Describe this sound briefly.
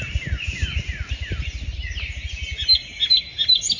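Several songbirds singing together, a chorus of quick downward-sliding chirps.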